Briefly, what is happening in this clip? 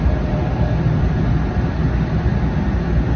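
N700 series Shinkansen pulling out, heard from inside the vestibule: a steady low rumble as it gets under way.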